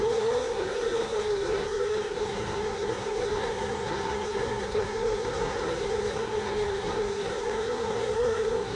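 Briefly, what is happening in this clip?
Whine of a mini quadcopter's brushless motors and propellers (Sunnysky 2300 motors on a Mogo250 frame), close on the onboard camera's microphone. It holds a steady pitch with a few brief dips as the throttle eases.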